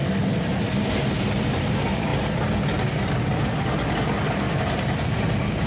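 A loud vehicle engine running steadily, with no revving.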